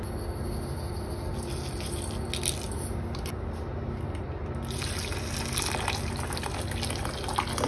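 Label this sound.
pouring water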